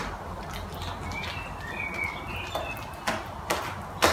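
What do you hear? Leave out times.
Homemade fluffy slime squished, pulled and pressed by hand on a kitchen countertop, giving a series of wet squelches and slaps.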